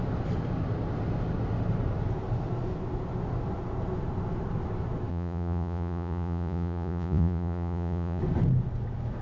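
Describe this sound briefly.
Steady low rumble of road and engine noise inside a car's cabin as it drives along a freeway.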